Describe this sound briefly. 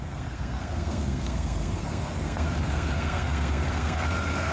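Road traffic on a hill road: motorcycles and trucks passing.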